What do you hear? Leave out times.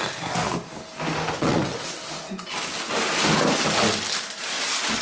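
Plastic bag crinkling and cardboard box scraping as a sewing machine wrapped in clear plastic is lifted out of its shipping box, with a few knocks along the way.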